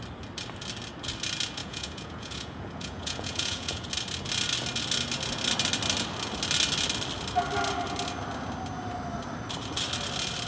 a small metal plate attached to a construction fence, rattling in the wind